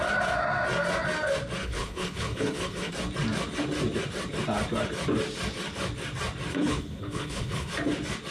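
A ladle scraping around the bottom of a small metal saucepan in quick, repeated stirring strokes.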